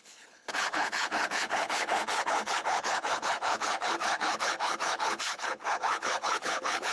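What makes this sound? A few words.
hand saw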